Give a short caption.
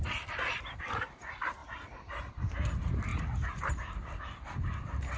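Two dogs play-fighting, making short vocal sounds in irregular bursts as they wrestle and mouth at each other.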